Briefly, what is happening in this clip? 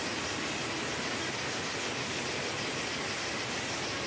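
Indian brass band playing loudly: trumpets over a beaten bass drum, merging into a dense, even roar.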